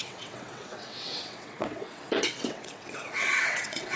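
Stainless-steel plates clinking and knocking a few times as a piece of fried hilsa fish is tipped from one plate onto another plate of rice.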